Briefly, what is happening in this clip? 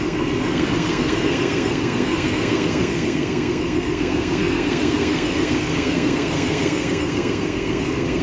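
MÁV-START passenger train moving slowly alongside the platform.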